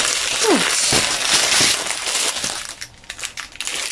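Clear plastic bag and the small plastic packets of diamond-painting drills inside it crinkling as they are handled and tipped out. The crinkling dies down about three seconds in.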